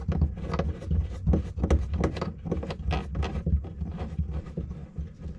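Heavy power cable and small metal hardware being worked onto a bus-bar terminal by hand: irregular clicks, taps and rubbing, several a second.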